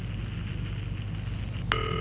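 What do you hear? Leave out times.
Telephone ringback tone heard through the handset while the called number rings.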